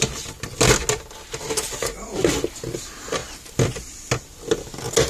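Handling clicks and taps as wires are worked off the circuit board of an opened plastic-cased electric fence charger with pliers. Irregular sharp clicks, the loudest about four and a half seconds in.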